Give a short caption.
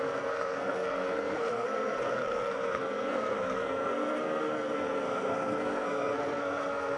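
A drone's motors and propellers whine steadily, heard close from the camera it carries.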